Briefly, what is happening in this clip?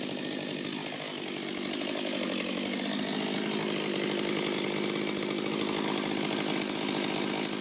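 Stihl 034 AV two-stroke chainsaw running.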